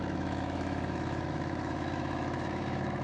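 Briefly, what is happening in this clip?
BPM 8000 cc V8 racing engine of a Celli three-point hydroplane running hard at speed, a mighty roar that holds steady.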